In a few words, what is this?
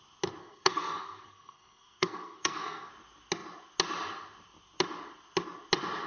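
hammer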